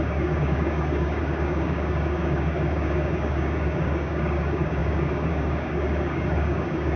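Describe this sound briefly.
Steady cabin drone of a Boeing 737-800 in cruise, heard from a window seat over the wing: the hum of its CFM56-7B turbofan engines under a constant rush of airflow.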